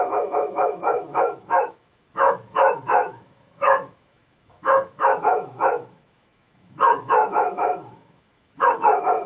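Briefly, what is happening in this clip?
A dog barking repeatedly, in quick runs of several barks with brief pauses between the runs.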